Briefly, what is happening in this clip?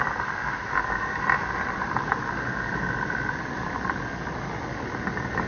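Model railway train running on the track.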